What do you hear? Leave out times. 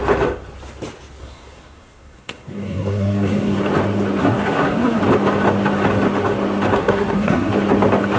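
Aldi front-load washing machine turning its drum during the wash stage of a cotton intensive cycle: a steady motor hum with the laundry tumbling.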